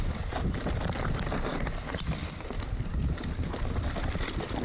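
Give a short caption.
Mountain bike rolling down a rough, stony singletrack, heard on the rider's camera: a steady rush of wind on the microphone with constant rattling and knocking as the bike runs over stones.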